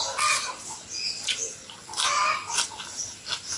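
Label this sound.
chicken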